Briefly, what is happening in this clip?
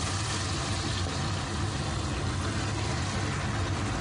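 Prawns deep-frying in a steel pot of hot oil: steady sizzling and bubbling, with a low steady hum underneath.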